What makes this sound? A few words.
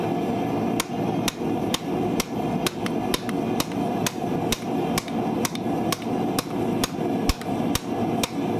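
hammer on anvil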